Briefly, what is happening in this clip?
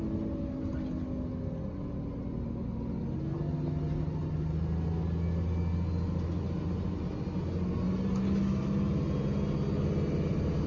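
Iveco Tector six-cylinder diesel of a Heuliez GX117 L bus, heard from inside the cabin, running with a holed exhaust and its Allison automatic gearbox stuck in first gear.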